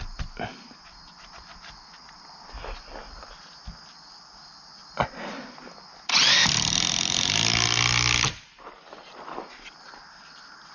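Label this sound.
impact driver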